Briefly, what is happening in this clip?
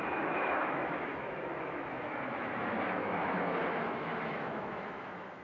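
Boeing 767 twin-engine jet airliner climbing out just after takeoff.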